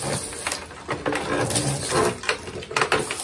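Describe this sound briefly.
Homemade wooden sugarcane press (trapiche) being worked by hand, irregular knocking, clicking and creaking as stalks of cane are crushed between its rollers.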